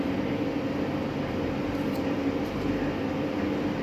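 Steady mechanical hum of running machinery, a low even drone with a fixed pitch.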